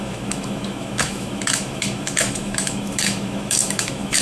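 Irregular light clicks and taps, a few a second, over a faint steady hum.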